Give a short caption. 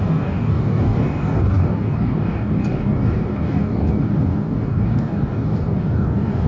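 City bus driving, its engine and tyre noise heard from inside the passenger cabin as a steady rumble.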